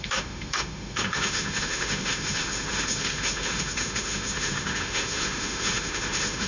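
Marantz SD420 cassette deck transport: two sharp clicks as the mechanism is switched over, then from about a second in a faint steady whirr with a light rattle as the tape winds. The wind is sluggish and struggling, a sign of a worn, slipping idler drive.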